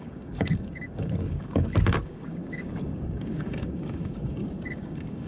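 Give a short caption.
Fishing kayak on open sea: steady low wind and water rumble against the plastic hull, with a few sharp knocks.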